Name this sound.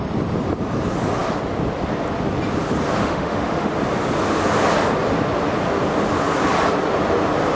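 monorail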